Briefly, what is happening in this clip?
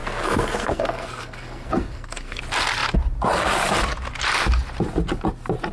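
Cardboard mail package being opened by hand: tape and cardboard tearing, paper crinkling and scraping, with many small knocks and clicks and a few longer rips.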